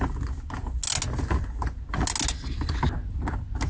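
Small hand ratchet with a Torx 20 bit clicking in three short bursts about a second apart, backing out a dash panel screw.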